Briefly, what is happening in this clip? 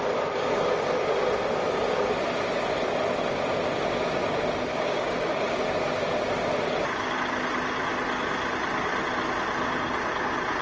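Steady engine and road noise of a moving coach, heard from inside the cabin.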